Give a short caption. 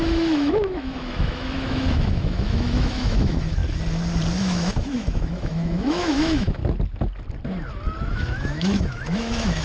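Electric RC jet boat motor and jet pump whining at a steady pitch over rushing, splashing water.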